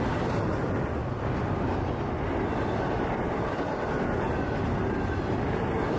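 Double-stack intermodal container cars of a freight train rolling past, a steady rumble of steel wheels on the rails.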